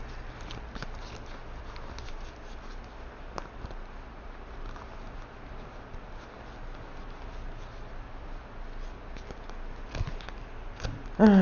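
Tarot cards handled and sorted by hand: faint rustling and light clicks of card edges sliding against each other, over a low steady hum.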